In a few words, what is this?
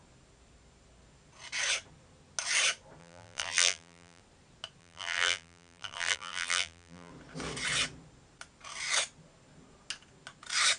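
metal file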